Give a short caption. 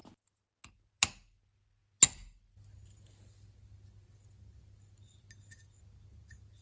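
Electric drill with a twist bit drilling out a rivet in a cast-iron pipe vice body.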